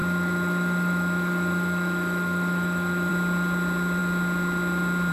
This is the biggest dump of Belgium. Here, a big pump is catching gas in the garbages.